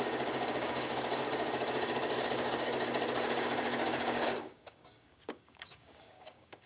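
Baby Lock electric sewing machine running at a steady speed, stitching a side seam through cotton shirt fabric, then stopping abruptly about four and a half seconds in. A few faint clicks follow.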